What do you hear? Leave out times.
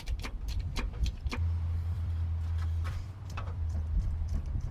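A run of sharp clicks and scrapes as a handheld camera is handled and set down on a concrete driveway beneath a truck.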